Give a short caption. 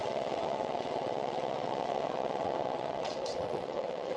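A small engine running steadily at low revs.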